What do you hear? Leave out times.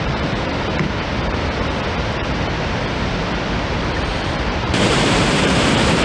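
Floodwater rushing down a dam's open spillway.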